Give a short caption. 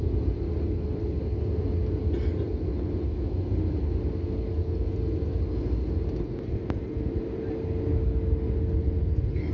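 Jet airliner cabin noise: a steady low rumble of engines and airflow with a faint steady hum, heard from a window seat on descent.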